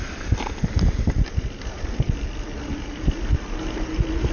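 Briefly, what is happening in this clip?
A mountain bike clattering and knocking over rough downhill ground, with a low rumble.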